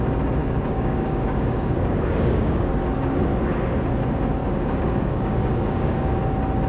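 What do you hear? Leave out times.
Electric overhead crane lifting steel plates.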